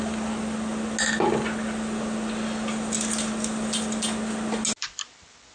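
3D-printed plastic harmonic drive housing handled by hand: two light knocks about a second in and a few faint ticks, over a steady low hum. Near the end the hum cuts off and a few soft computer mouse clicks follow.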